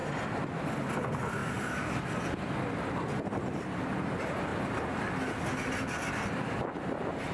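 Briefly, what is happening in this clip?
Large hydraulic mining excavator working: steady diesel engine and hydraulic noise as it digs rock and swings to load a dump truck.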